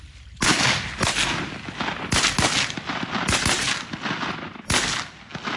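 A volley of about seven shotgun shots over roughly four seconds, fired at waterfowl over a pond, some in quick pairs, each with a short echo.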